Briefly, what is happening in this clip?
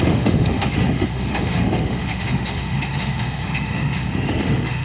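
Marshall 702 tractor's diesel engine running steadily as it pulls a small square baler that is baling hay.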